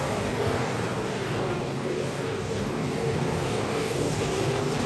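Several race car engines running together on the track: a steady, dense blend of engine noise with no single car passing clearly.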